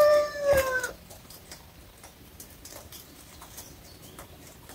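A single drawn-out animal call holds one pitch and falls at the end, lasting about the first second. Faint scattered clicks and rustles follow as young rabbits feed on pellets in hay.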